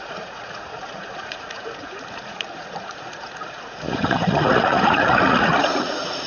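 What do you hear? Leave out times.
Scuba diver's regulator breathing underwater.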